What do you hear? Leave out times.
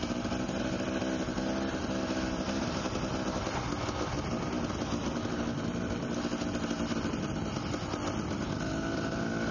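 Dirt bike engine running at low trail speed.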